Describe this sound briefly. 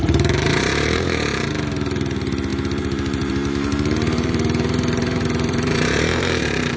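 A motorcycle engine running loudly, its revs rising and falling a couple of times.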